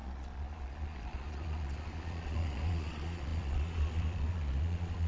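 A car passing, its hiss swelling about halfway through, over a steady low rumble.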